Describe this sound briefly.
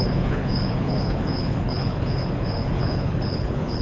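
An insect chirping steadily.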